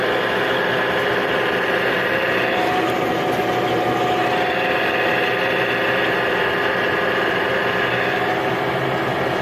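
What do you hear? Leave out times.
Acer Dynamic 1440E gap bed lathe running under power, its gears whining steadily.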